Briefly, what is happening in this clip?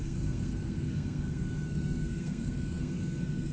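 Jet airliner's engines running steadily at low taxi power, heard inside the cabin: a steady low hum with a thin high whine, no spool-up.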